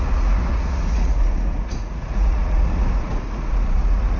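Old bus engine running steadily as the bus drives along, heard from inside the cabin near the front, with two brief sharp sounds, one about two seconds in and one near the end.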